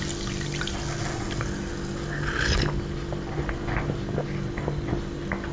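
Cola pouring from a plastic bottle into a glass, then fizzing with faint scattered pops of bubbles, over a low steady hum.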